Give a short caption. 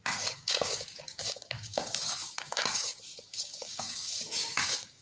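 Metal spoon scraping and clinking against a ceramic plate in quick repeated strokes, tossing candied tutti frutti pieces in flour to coat them.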